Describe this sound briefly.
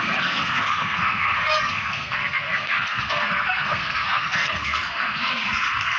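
Dense, steady chatter of many birds calling at once, with overlapping short calls.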